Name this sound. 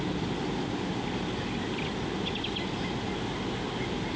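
bird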